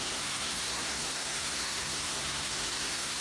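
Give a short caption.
Steady rushing of a waterfall, an even noise with no breaks.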